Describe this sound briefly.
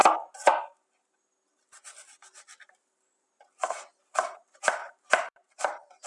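Kitchen knife dicing an onion on a wooden cutting board.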